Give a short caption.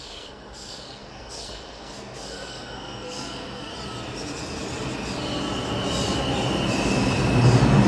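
An R142 subway train pulling into the station, growing steadily louder.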